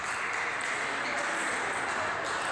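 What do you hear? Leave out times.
Table tennis rally: the celluloid ball clicking sharply off the bats and the table in quick, irregular succession, echoing in a large hall over the steady hubbub of other tables in play.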